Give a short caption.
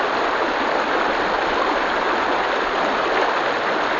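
Fast, shallow mountain river rushing over stones: a steady, even rush of water.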